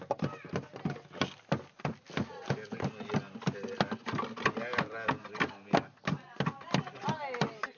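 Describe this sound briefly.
Wooden hand rammer tamping moist earth inside timber formwork for a rammed-earth (tapial) wall.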